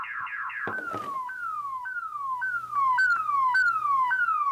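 Directed DS4WS wireless car-alarm siren in full trigger, running on its built-in backup battery because the vehicle's 12-volt power has been cut. It sounds a fast warble for about the first second, then after a click switches to a repeating downward-sweeping tone, about two sweeps a second.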